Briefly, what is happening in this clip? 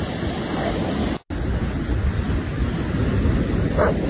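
Ocean surf breaking with wind noise on the microphone, and a few short dog barks.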